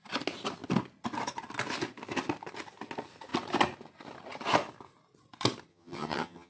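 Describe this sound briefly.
Thin cardboard box being opened by hand and a round LED downlight slid out of it: dry rustling and scraping of card.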